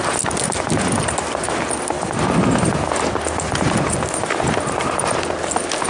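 Footsteps crunching through fresh snow, an irregular run of short crunches several times a second.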